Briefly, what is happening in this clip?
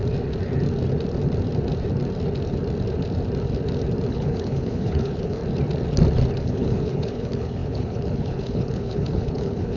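Steady wind and road noise on the microphone of a road bicycle's mounted camera, riding uphill at about 20 km/h.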